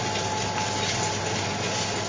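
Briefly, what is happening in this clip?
Steady sizzling and bubbling of cooking on an electric hob: a frying pan of sliced pork in single cream simmering.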